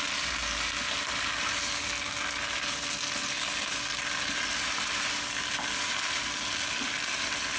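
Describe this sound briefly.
Carrot strips and bok choy being stir-fried in oil and butter: a steady, crisp sizzle as a wooden spatula stirs and tosses the vegetables in the pan.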